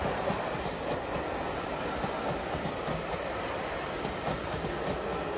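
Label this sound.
steam train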